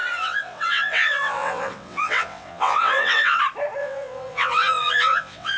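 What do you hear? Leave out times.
Stray dog held in a dog-catcher's lasso noose, yelping and whining in distress.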